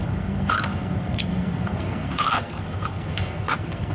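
A few short, crunchy clicks and rustles, scattered irregularly over a steady low hum.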